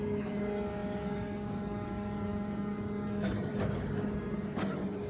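Hydraulic briquetting press running: a steady hum from its hydraulic pump unit, with a higher whine held for about three seconds, then a few sharp clicks.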